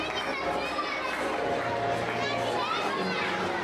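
A crowd of young children cheering and shouting together, many voices overlapping, with a high rising shout about two and a half seconds in.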